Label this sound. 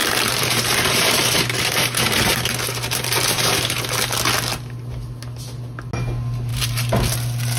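plastic packaging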